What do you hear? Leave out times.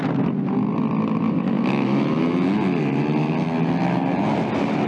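Many small motorcycle and scooter engines running together in a large group, with several engine notes rising and falling over one another as riders rev.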